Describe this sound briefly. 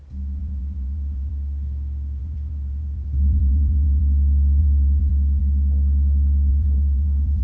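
Deep, sustained gong tones with a slow pulsing beat, building in layers.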